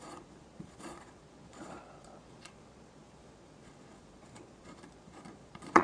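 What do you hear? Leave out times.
Knife blade scraping the seeds out of a split vanilla bean against a wooden cutting board: a few soft scrapes.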